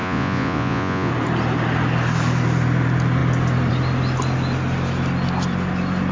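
Diesel engines of farm harvesting machinery running at a steady drone, a little louder in the middle, with a few faint high ticks over it.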